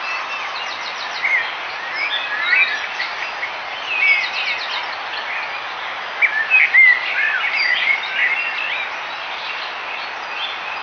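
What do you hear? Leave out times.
Songbirds singing in woodland: many short, quick chirping phrases, one after another, over a steady background hiss.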